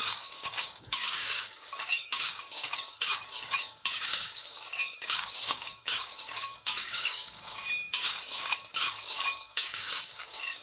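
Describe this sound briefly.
Mixed almonds, cashews and pistachios rattling in a dry metal kadai as a spatula stirs and scrapes them, dry-roasting with no oil.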